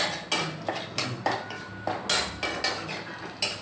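A metal spatula is scraping and knocking against a metal kadhai while stirring whole spices in oil. There are about ten sharp clinks and scrapes, two or three a second.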